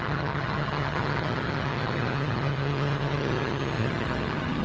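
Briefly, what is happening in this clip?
Scania V8 truck engine with open exhaust pipes pulling away, its note rising and falling through gear changes.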